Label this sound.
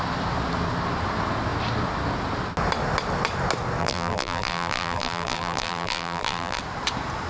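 mallet and chisel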